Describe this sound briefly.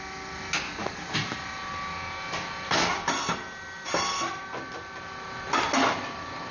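SYP9002 hydraulic rice cake popping machine running its production cycle.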